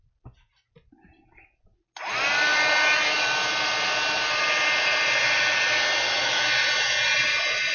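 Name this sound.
craft dryer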